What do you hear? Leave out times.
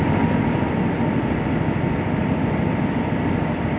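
KiHa 75 series diesel railcar running at speed, heard from inside the carriage: a steady drone of the diesel engine and wheels on the rails.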